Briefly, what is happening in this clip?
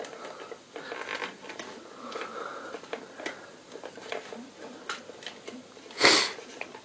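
Handling of a cardboard display box and the small plastic RC crawler inside it.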